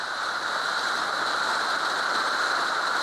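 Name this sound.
boat on water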